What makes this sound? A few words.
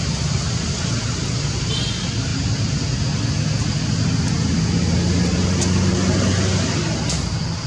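engine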